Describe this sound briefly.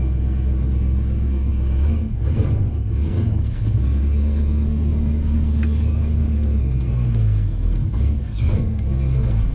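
1976 Pontiac Trans Am's V8 running cold just after a cold start, heard from inside the cabin.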